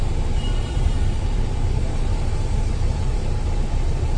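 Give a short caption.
A newly fitted heater blend-door actuator motor in a Maruti Suzuki Swift Dzire turning its lever as the temperature setting is changed.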